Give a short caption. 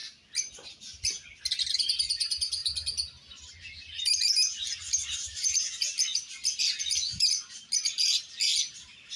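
A flock of lovebirds chirping: dense, high-pitched chattering of short shrill calls in rapid bursts.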